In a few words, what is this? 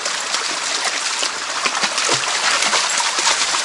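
stream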